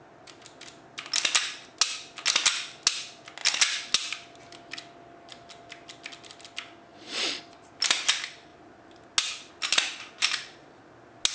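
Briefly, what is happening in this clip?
A Glock-pattern PSA Dagger pistol with a Timney Alpha trigger being dry-fired and cycled by hand.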